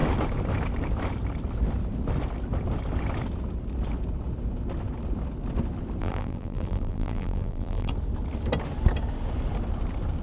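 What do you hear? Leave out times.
Pickup truck driving over rough ground, heard from inside the cab.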